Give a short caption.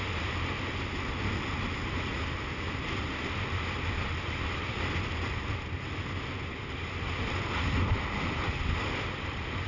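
Steady wind rushing over the microphone of a camera on a moving motor scooter, with the scooter's small engine running steadily underneath.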